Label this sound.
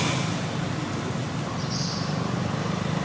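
traffic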